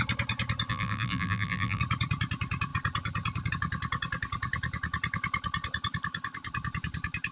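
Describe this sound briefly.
An engine running steadily with a fast, even chug, driving the tubewell pump that is sending water through the hose.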